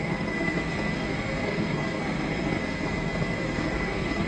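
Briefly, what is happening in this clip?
Steady helicopter engine and rotor noise, heard from on board, with a thin high-pitched tone running through it.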